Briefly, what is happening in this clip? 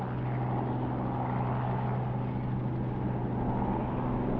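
Robinson R44 Clipper II helicopter in flight, its main rotor and Lycoming IO-540 six-cylinder flat engine running steadily.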